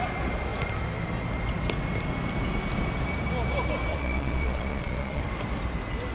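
Open-air ambience of a football game: steady traffic rumble from an elevated road, with distant voices of players calling now and then. A steady high-pitched whine runs underneath, and a single sharp knock comes about two seconds in.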